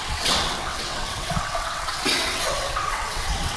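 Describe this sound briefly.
Footsteps and scuffs on a rubble-strewn tunnel floor, irregular steps and knocks over a hiss of movement.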